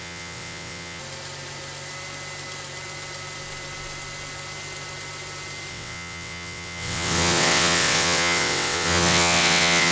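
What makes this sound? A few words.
car engine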